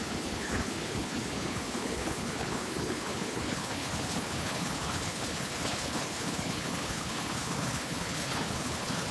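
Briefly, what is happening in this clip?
Waterfall plunging into a pool.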